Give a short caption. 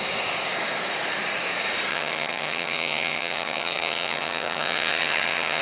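Bombardier Dash 8 Q400's turboprop engines running with the propellers turning: a steady hiss and whine with a thin high tone.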